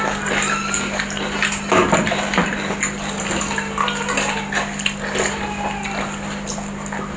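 Hands squishing and stirring water-soaked rice (pakhala) in steel bowls, with faint wet sloshing and scattered small clicks. A sharp knock about two seconds in is the loudest sound, over a steady low hum.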